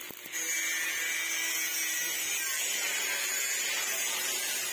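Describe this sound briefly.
Stick (arc) welder tack-welding the steel mesh matting to the steel gate frame.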